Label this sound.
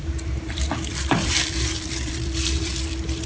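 plastic glove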